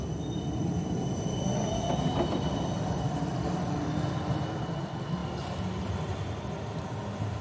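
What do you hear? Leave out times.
Siemens Combino trams passing close by, their wheels rumbling on the rails with a thin, high squeal.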